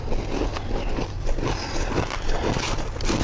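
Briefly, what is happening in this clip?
Shaved ice crunching close to the microphone: mouthfuls being chewed and a metal spoon scooping through a plastic tub of shaved ice, in irregular crackling clicks.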